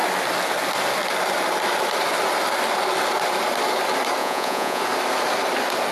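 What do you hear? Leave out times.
Model railway train running past on the layout: a steady rolling rumble of the coaches' wheels on the track, with scattered irregular clicks as the wheels cross the rail joints.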